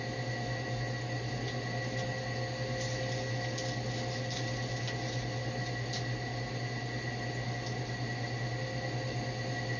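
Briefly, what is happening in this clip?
Philco 37-630 tube radio warming up with no antenna attached.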